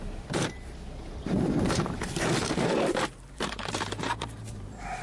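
Handheld camcorder being picked up and turned, its body knocking and rubbing near the microphone: one sharp knock about half a second in, then loud scraping and rustling for a couple of seconds, over the low steady hum of the car.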